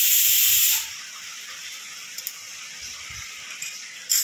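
Hot oil poured onto split mustard, fenugreek and coriander seeds in a steel bowl, sizzling loudly as the spices are tempered (vaghar). About a second in, the loud hiss drops to a faint fizz as the oil bubbles through the seeds, with one brief sharp burst near the end.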